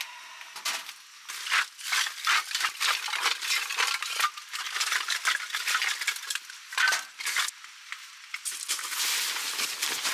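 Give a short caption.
Nylon fabric and mesh rustling and crinkling, with many small clicks, as a pop-up mosquito net is unfolded and handled.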